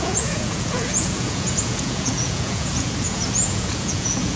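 High-pitched bird chirps, short and often rising at the end, repeating irregularly a few times a second over a steady outdoor hiss.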